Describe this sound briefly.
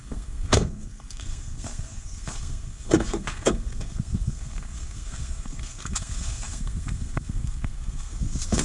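Knocks, clicks and handling noise as a person opens a parked car's door and gets out, over a steady low rumble on the camera's microphone.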